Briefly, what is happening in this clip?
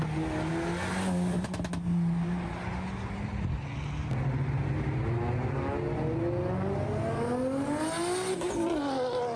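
Performance car engines and exhausts accelerating away one after another, the engine pitch climbing through the revs and dropping between shifts.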